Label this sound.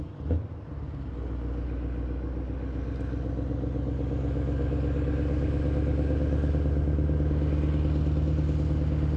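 truck engine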